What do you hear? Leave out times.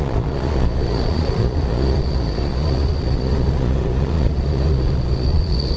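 A train running along the track with a steady low rumble.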